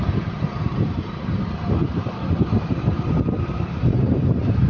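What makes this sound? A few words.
wind and traffic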